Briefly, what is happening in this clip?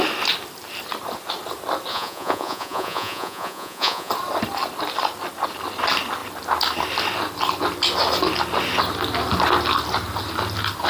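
Close-up eating sounds of a man chewing stewed beef and chicken intestines with rice: wet smacking and irregular clicks from the mouth, with no pause.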